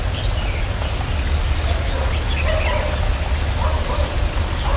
Bird 3+Stream
Stereo recording in a farm on iPhone SE with Zoom iQ5 and HandyRec. App.
ambience, farm, field-recording, hong-kong, nature